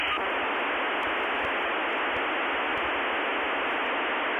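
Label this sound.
phone line static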